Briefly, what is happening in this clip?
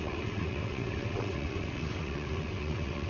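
Kawasaki C151 metro train heard from inside the car: the steady rumble of the train running as it draws into the station.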